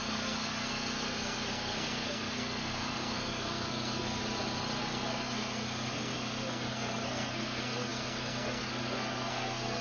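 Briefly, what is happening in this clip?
A small motor running steadily: an even low hum under a constant hiss.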